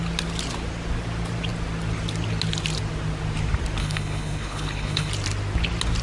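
Water running through a ram pump's drive pipe and waste valve as a steady low rush, with a few sharp, irregular clicks of the waste valve. The pump fails to settle into cycling: the non-return valve in the drive pipe keeps the pressure wave from building.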